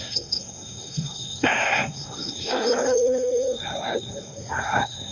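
Night insects, crickets, chirping steadily in fast, even high pulses. Twice a lower call cuts in: a held note of about a second ending in a quick run of short falling notes.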